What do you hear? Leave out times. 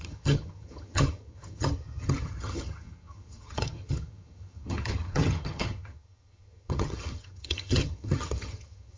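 Hands kneading and squeezing a large lump of glossy slime with water beads mixed in, making irregular wet squelches, crackles and pops of trapped air.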